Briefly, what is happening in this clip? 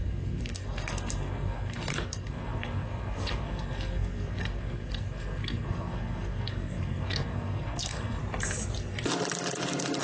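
Close-up eating sounds: crunchy bites and chewing, with scattered sharp crackles, over a steady low hum.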